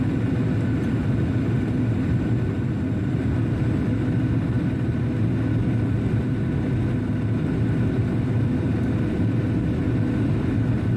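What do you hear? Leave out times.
Jet airliner's turbofan engines heard from inside the cabin by the wing: a loud, steady rush of engine and airflow noise, heaviest in a low hum, with a faint steady whine on top.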